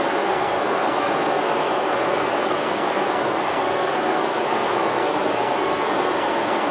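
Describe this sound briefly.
Steady, loud factory din, an even roar with a few faint humming tones and no distinct hammer blows.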